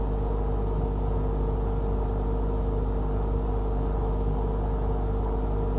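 A steady electrical hum, with a deep low drone, a constant mid-pitched tone and faint hiss, unchanging throughout; no other sounds.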